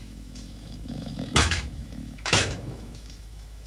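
Two sharp knocks about a second apart over a faint low hum: flintlock pistols dropped onto the floor.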